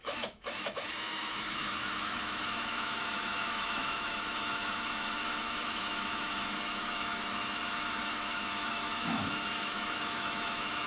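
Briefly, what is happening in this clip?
Cordless drill boring into a steel bracket on a lathe stand.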